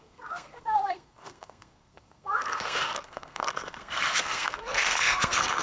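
Rustling and scraping of a hand handling the camera right against its microphone, starting about two and a half seconds in, after a quiet stretch broken by brief faint voice sounds.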